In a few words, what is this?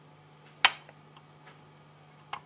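hand tool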